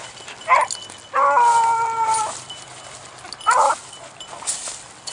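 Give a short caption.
Beagles giving tongue on a scent trail: a few short separate barks.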